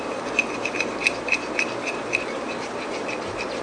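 Wooden craft stick stirring crushed blue eyeshadow powder into clear glue: a steady scraping with small clicks about three or four times a second.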